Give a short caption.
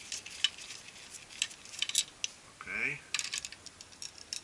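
Screwdriver turning long-threaded screws out of a plastic drum-unit housing.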